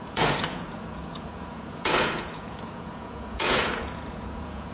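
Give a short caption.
Hammer blows on a hand-held punch set against red-hot steel, each blow a sharp metallic ring.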